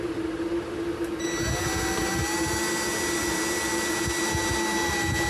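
Cordless drill/driver motor running steadily for about four seconds, driving a screw up through the cabinet into a butcher block countertop, starting about one and a half seconds in and stopping near the end.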